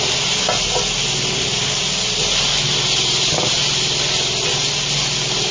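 Spinach and potato curry sizzling steadily in a pan in the water the spinach has released, while a spatula stirs it. The spatula knocks lightly against the pan twice.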